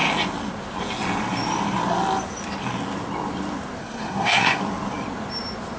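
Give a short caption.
Wolf pups squabbling over a piece of deer.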